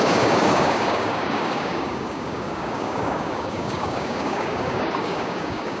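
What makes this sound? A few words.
sea waves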